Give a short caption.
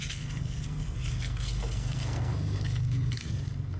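Small plastic plant dolly on casters, pushed by a cat, rolling over a tiled floor.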